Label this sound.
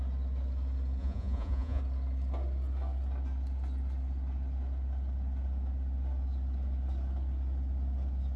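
truck engine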